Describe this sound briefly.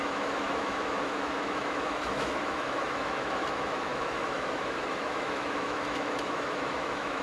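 Steady road and engine noise of a car driving at cruising speed, heard from inside the cabin.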